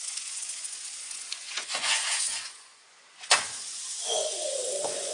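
Naan dough sizzling and frying in olive oil in a hot cast iron skillet. The sizzle breaks off briefly about two and a half seconds in, a sharp click follows, and the sizzle resumes.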